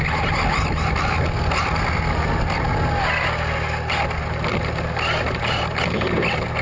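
On-board sound of a brushless HPI Blitz R/C short course truck driving on pavement: a steady motor and drivetrain hum under loud tyre and road noise, with frequent knocks from bumps.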